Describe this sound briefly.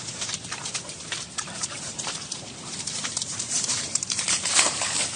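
Quick, irregular splashing steps as a springer spaniel runs through soaked grass and puddles.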